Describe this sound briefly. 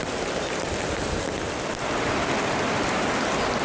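Rain falling, with scattered drops ticking sharply on a nearby surface.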